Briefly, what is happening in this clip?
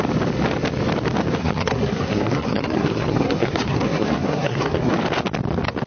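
Mercury 150 outboard motor running a bass boat at speed across open water, mixed with the rush of the hull and heavy wind buffeting the microphone. The sound is a loud, steady rush without pauses, with a faint engine hum showing through at times.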